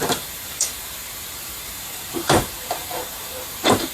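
Small metal turn latches on bathroom access panel doors clicking as they are worked by hand: one sharp click about two and a half seconds in, with fainter clicks at the start and near the end, and near silence between.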